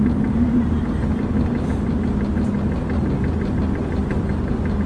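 Diesel multiple unit's underfloor engine running with a steady hum, along with the rumble of the train running on the track, heard inside the carriage. A light, regular ticking rattle runs underneath.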